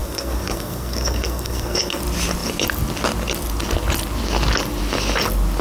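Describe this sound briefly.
A mouthful of sushi roll being chewed close to the microphone.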